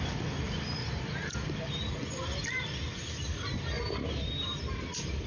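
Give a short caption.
Outdoor garden ambience.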